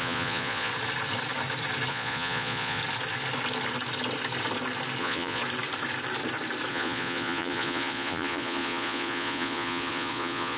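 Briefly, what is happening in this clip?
Water running steadily from an open stainless supply line into a plastic bucket: the hot and cold lines being flushed out before the faucet is connected.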